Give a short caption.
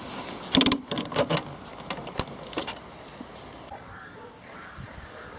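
Motorcycle instrument cluster being handled and fitted onto its bracket.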